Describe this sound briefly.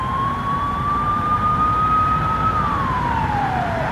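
Police-style siren.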